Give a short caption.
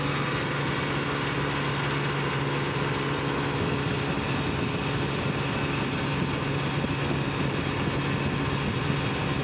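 Tow boat's engine running steadily at towing speed, a constant hum over a hiss of wind and water.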